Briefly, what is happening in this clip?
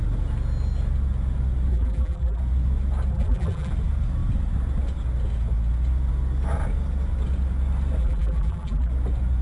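A 4x4's engine running steadily at low speed as it crawls over rock, heard as a deep, even rumble, with a few faint knocks from the vehicle on the rough ground.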